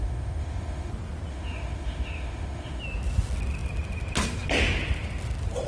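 A single shot from a recurve bow: a sharp snap of the string on release, then, about a third of a second later, the thud of the arrow striking the paper target.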